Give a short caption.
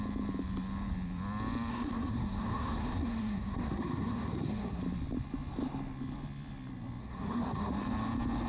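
KTM Freeride 350's single-cylinder four-stroke engine running under a rider, its pitch rising and falling again and again with the throttle. Frequent short knocks sound over it.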